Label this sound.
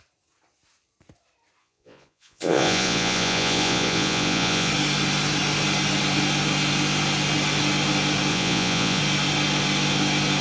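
maize crusher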